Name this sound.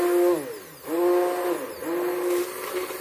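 immersion blender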